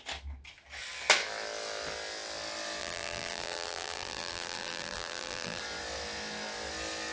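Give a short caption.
Clatter and clicks of a blade being swapped on electric dog clippers.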